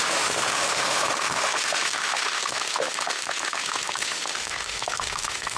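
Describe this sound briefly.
Hot oil in a wok sizzling loudly as a slab of boiled, still-wet pork belly is lowered in for deep-frying.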